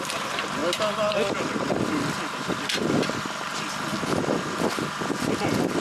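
Indistinct, muffled talk with a few sharp knocks as a fishing net is handled and pulled out of a small aluminium boat, over a faint steady hum.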